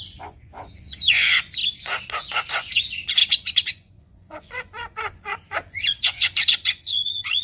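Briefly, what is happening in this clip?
Male Javan myna singing: bursts of fast chattering notes mixed with squawks and short whistled glides, broken by brief pauses between phrases.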